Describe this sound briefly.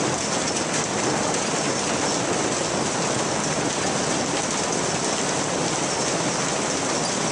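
Heavy hailstorm pelting down: a loud, dense, unbroken rush of hailstones falling without let-up.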